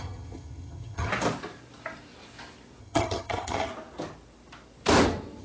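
Microwave oven being loaded: clatter and clicks, then the door shut with a loud bang about four and a half seconds in, followed by a low steady hum.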